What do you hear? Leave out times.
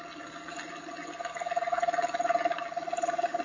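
Wood lathe running with a steady motor whine while wet abrasive paper hisses against the spinning CA-finished pen blank, wet sanding the glue finish flat.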